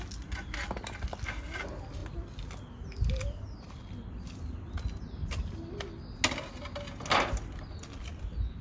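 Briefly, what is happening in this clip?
A hammer taps a steel screwdriver used as a chisel, chipping along the joints of old stone paving slabs.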